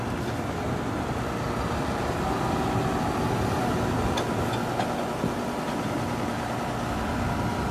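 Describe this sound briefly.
John Deere 6155R tractor's diesel engine idling steadily, with no revving.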